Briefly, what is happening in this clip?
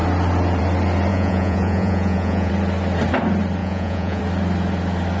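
Compact skid steer loader's engine running steadily.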